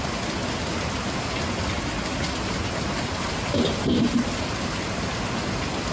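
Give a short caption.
Steady rain falling.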